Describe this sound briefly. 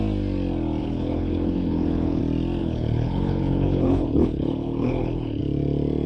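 Enduro dirt bike engine revving up and down under riding load, with a few sharp knocks and rattles from the bike over rough ground.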